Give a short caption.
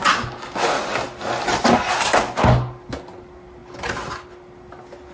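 Keycap packaging being handled on a table: a cardboard box and clear plastic keycap trays sliding, tapping and clicking.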